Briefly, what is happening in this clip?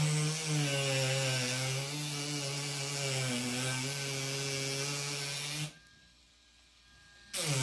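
Ryobi 4V cordless power carving tool running as it gouges a wider trough in wood, its motor pitch wavering slightly under load.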